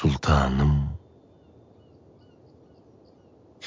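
A person sighing aloud: a single voiced breath out lasting about a second at the start. Faint bird chirps sound in the background after it.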